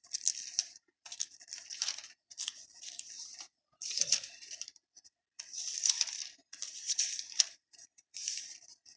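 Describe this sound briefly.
Thin pages of a Bible being leafed through by hand, a short papery rustle with each turn, many turns in quick, irregular succession.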